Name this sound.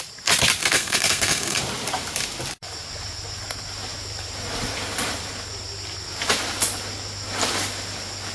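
tool strikes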